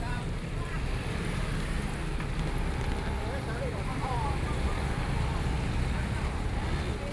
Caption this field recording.
Rainy Day, Walking in the traditional market, Zoom H4n+ Soundman OKM II